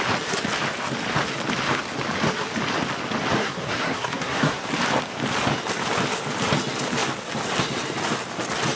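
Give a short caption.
Many pairs of military boots crunching on packed snow as a column of soldiers marches past: a dense, loud stream of overlapping footsteps.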